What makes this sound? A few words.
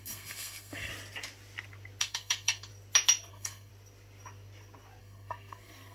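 spoon and jar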